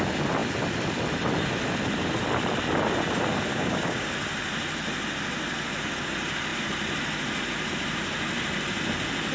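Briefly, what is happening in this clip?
Train running across a bridge, heard from a carriage window.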